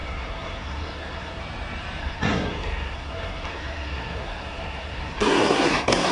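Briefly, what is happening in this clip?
Handheld electric heat gun running steadily, its fan blowing with a low hum and a faint whine, as vinyl wrap is heated on a van panel.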